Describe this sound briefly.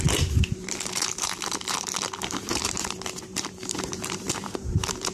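Thin plastic pouch from an L.O.L. Surprise ball, a low-density polyethylene foil bag, crinkling irregularly as it is handled and pulled open.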